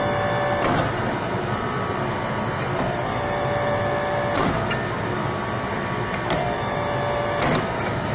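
Hydraulic forging press converted from an 8-ton electric log splitter running: its 3-horsepower electric motor and hydraulic pump give a steady whine whose pitch shifts as the ram works on hot steel. Four short sharp clicks sound through it.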